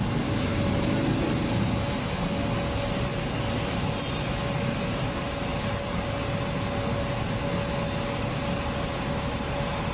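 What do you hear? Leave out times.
Steady street background noise with a low traffic-like rumble and a faint steady hum.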